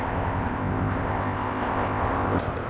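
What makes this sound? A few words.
car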